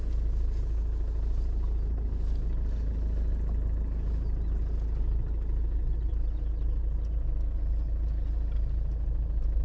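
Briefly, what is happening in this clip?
Car driving slowly over rough grassland, its engine running steadily with a deep rumble from the tyres and body, and a few faint knocks and rattles, heard from inside the cabin.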